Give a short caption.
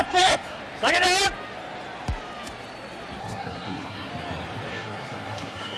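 Stadium crowd noise at a football game: a steady murmur.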